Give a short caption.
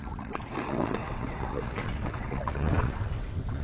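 Water splashing as a small channel catfish thrashes at the surface beside a boat while it is netted, with wind rumbling on the microphone.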